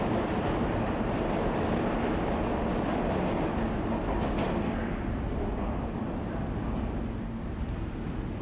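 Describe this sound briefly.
New York City subway train, R160 cars, moving through the station: a loud, steady rumble of wheels on rail.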